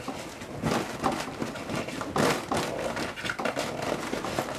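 Thin washi paper rustling and crinkling faintly as hands press it into a bowl and smooth it against the inside, with a few short louder rustles, the clearest about halfway through.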